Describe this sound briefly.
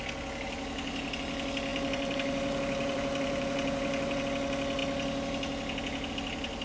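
2018 John Deere 26G compact excavator's diesel engine idling steadily.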